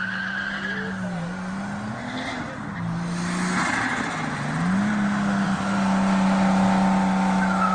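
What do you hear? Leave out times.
Nissan R32 Skyline driven hard on an autocross course: the engine revs rise and fall repeatedly through the turns, with tyres squealing at times.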